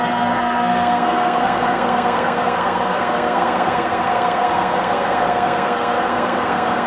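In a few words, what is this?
electric locomotive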